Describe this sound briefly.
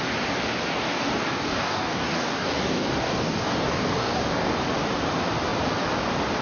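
Ocean surf breaking and washing ashore: a steady rush of wave noise whose tone shifts slightly a couple of times.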